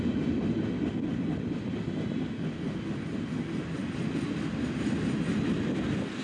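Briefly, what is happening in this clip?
Freight train passing, its flatcars carrying wind turbine blades and its covered hoppers rolling by with a steady rumble of steel wheels on the rails.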